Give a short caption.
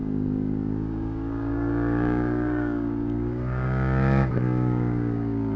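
KTM 1290 Super Duke R's V-twin engine under way.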